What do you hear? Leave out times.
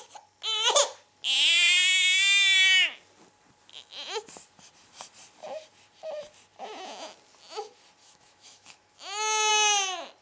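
Baby crying: a few short cries.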